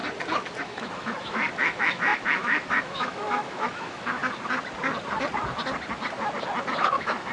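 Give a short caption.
A flock of farm poultry calling.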